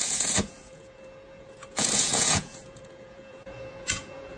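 Stick welding arc crackling in short bursts as tack welds are struck on steel: two bursts of under a second each, then a very brief one near the end.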